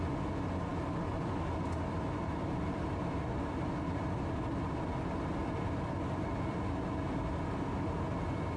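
Steady cockpit noise of an airliner descending on approach: a loud, constant rush with a low rumble and a few faint steady tones.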